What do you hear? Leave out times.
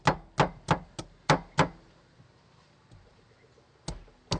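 Heavy cleaver chopping on a round wooden chopping block.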